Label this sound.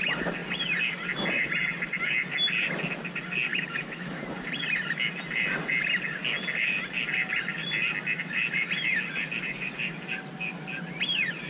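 birds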